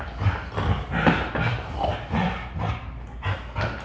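A dog making short, repeated play vocalisations, about three a second, while it tugs and mouths a toy.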